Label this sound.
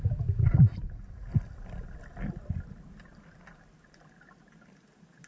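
water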